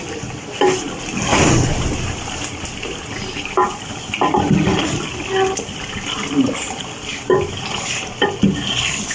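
Wooden spoon stirring chicken pieces frying in oil in a large aluminium pot, scraping through the meat and knocking sharply against the pot several times, over a steady sizzle. The chicken is being browned after its water has cooked off.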